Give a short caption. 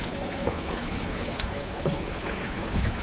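Wind buffeting the microphone over water lapping at a kayak as it is paddled, with a distant motorboat engine giving a faint, steady hum.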